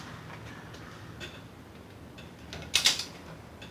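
Torque wrench and socket being worked on a motorcycle's fork-clamp pinch bolts: a few short metallic clicks, with a quick cluster of louder ones about three seconds in.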